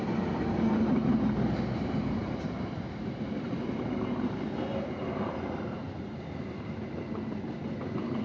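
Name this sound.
train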